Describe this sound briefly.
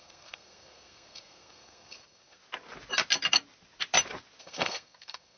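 Metal hydraulic hose fittings and hand tools clinking and clattering as they are handled against steel and a bench vise, in irregular clusters of clinks.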